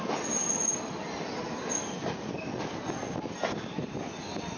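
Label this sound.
train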